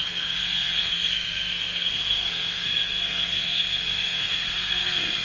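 Twister Mini Sport micro RC helicopter in flight, its small electric rotor motors giving a steady high-pitched whine. The whine dips briefly right at the end.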